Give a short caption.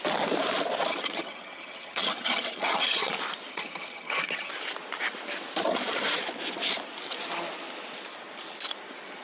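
Irregular rustling and crunching with a few sharp clicks.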